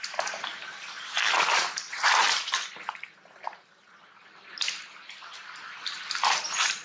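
Irregular squishing, splashing and crinkling noises in uneven clusters, loudest about one and a half seconds in and again near the end: water sloshing in a plastic bottle as it is handled, and a baby macaque drinking from it.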